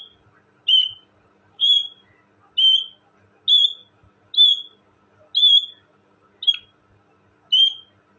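Indian ringneck parakeet calling: a series of nine short, sharp whistled calls at about one a second, then two harsher, rougher calls near the end.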